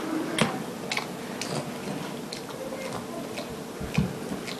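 A Boston terrier licking another dog's mouth: faint, wet tongue clicks and smacks, irregular, about two a second.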